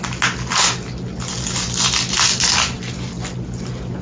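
A perch being pulled apart by hand after its spine has been cut through: a few short wet tearing and crackling rasps over a faint, steady low hum.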